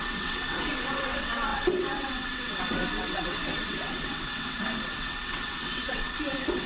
Montreal: Le Cagibi - Le Cagibi
equipment used: PMD660 Portable Solid State Recorder with two Shure 58 Microphones